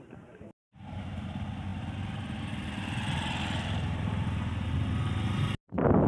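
A motor vehicle's engine running steadily with a low, even hum, growing a little louder. It starts abruptly about half a second in and cuts off just before the end.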